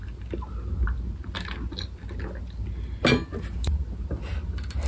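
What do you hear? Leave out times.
Tableware clattering.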